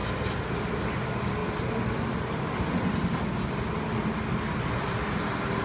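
Steady rumble of heavy diesel machinery running, with the hiss of water spraying from a fire hose.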